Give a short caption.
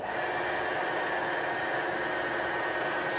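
Chevalier FM63R CNC milling machine running a test program, its table traversing on its axes.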